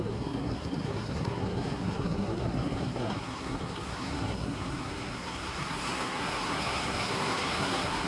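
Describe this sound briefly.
John Deere 6930 tractor's six-cylinder diesel engine running steadily under load while pulling a reversible plough through the ground.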